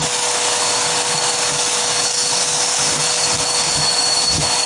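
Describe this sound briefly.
Vacuum cleaner running steadily with a constant-pitched whine as its hose tool sucks up dirt and debris from carpet. Grit and small bits click and rattle up the hose now and then.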